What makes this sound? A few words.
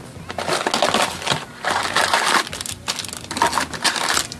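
booster pack wrapper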